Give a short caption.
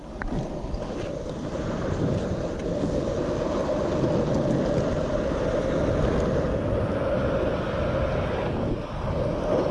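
Loaded Icarus longboard's urethane wheels rolling on rough asphalt.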